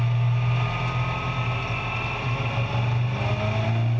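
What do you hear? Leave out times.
Race car engine heard from inside the cockpit at racing speed, a loud continuous drone.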